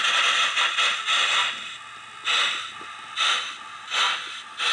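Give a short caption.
Howes of Oxford sound decoder in a Hornby OO-gauge 'Merchant Navy' model locomotive, played through a bass-enhanced speaker.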